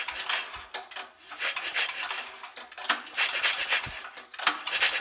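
Recoil pull-starter rope drawn out about four times, each pull a rasping whir of about a second, turning over the DeWalt generator's single-cylinder overhead-valve engine. The spark plug is out, so the engine spins freely without compression. It is being turned over to settle the freshly adjusted valves before their clearance is checked again.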